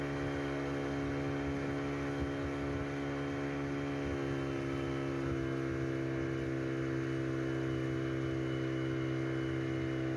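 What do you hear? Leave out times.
Motorboat engine running steadily at speed while towing a banana boat.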